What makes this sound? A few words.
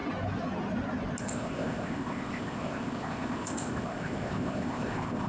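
click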